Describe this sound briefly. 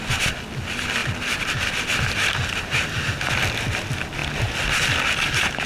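Leaves and grass rustling and scraping against a dog-mounted GoPro as the dog pushes its way through plants.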